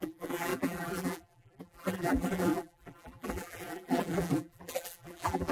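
Stiff cardboard being cut and worked by hand to make a lid, in about four rough, noisy strokes of about a second each.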